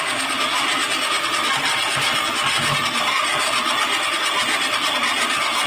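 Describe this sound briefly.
Electric hand mixer running steadily at speed, its wire beaters whirring through thick cake batter in a plastic bowl.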